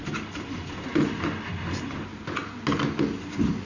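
Insulated screwdriver tightening the clamp screws on a dishwasher's electrical terminal block: irregular small clicks and taps of the metal tip in the screw heads and the terminal block, several a second, the sharpest about a second in and around three seconds in.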